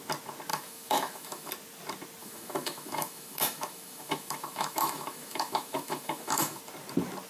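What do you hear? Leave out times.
Picking a 50 mm pin-tumbler padlock with a tension wrench and a spearhead pick. Irregular small metallic clicks and scraping come as the pins are jiggled and levered into place, with a few sharper clicks and two short lulls.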